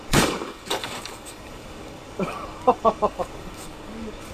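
A single shot from a Hawk 982 12-gauge pump shotgun about a third of a second in. Birds call a few times about two and a half seconds later.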